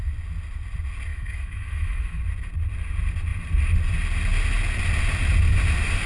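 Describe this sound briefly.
Toyota Tacoma pickup driving fast along a sandy dirt trail.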